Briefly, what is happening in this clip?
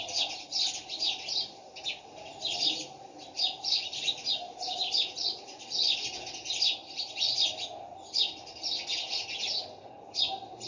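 Small birds chirping, a dense and continuous twittering of rapid short high notes, over a steady low background hum.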